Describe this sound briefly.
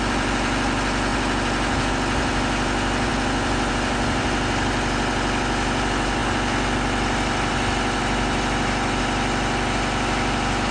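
Boom lift's engine running steadily at a constant pitch, without revving.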